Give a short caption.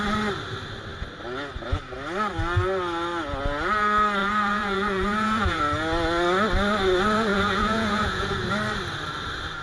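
KTM 85 SX two-stroke single-cylinder engine at full race pace, its pitch climbing and dropping over and over as the throttle is worked and gears are changed. Low thuds are heard now and then.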